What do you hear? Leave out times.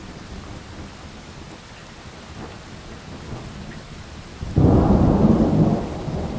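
Thunderstorm: thunder rumbling over steady rain.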